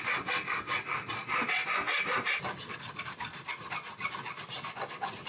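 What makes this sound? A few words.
metalworking tools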